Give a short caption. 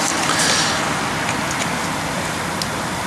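A steady low mechanical hum, with a few light clicks from probing wire connectors with a test light.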